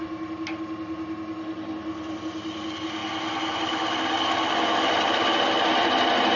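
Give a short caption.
Wood lathe running with a steady hum while a gouge cuts a spinning stone pine spindle, a hissing shaving noise that builds up over two long passes. Each pass breaks off abruptly.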